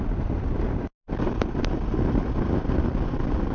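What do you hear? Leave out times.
Motorcycle riding noise from a Kawasaki Versys: wind rushing over the action camera's microphone, with engine and tyre noise underneath.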